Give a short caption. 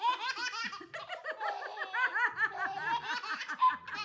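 A baby's belly laugh.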